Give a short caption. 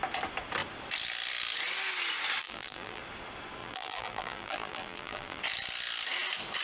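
Ryobi P261 half-inch cordless impact wrench hammering on truck wheel lug nuts torqued to 120 ft-lb, run on speed 3. It goes in three bursts.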